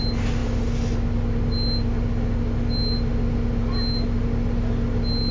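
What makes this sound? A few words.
bus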